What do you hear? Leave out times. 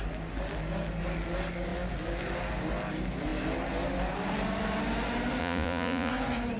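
Honda Civic EG hatchback race car engines revving.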